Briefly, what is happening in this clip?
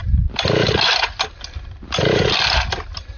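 A ported, high-compression Husqvarna 266 two-stroke chainsaw with a pop-up piston and no decompression valve, being pull-started in deep cold. About five hard pulls on the starter cord.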